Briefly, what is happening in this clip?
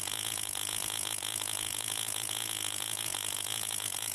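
1945 French Stab 1.25 cc model diesel engine, a single-cylinder two-stroke, running at a slow idle.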